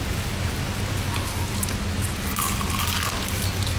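Crispy breading of Jollibee fried chicken crunching as it is bitten into, a crackly crunch lasting under a second about two and a half seconds in, over a steady low hum.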